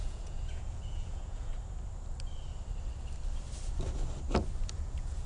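A spinning rod and reel being cast, with the swish of the rod about four seconds in and a few sharp clicks from the reel. All of it sits over a steady low rumble.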